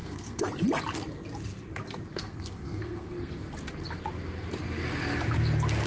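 Small water plops and drips at a fish pond's surface as tilapia rise to take floating feed, with two louder rising plops about half a second in, then scattered faint ticks.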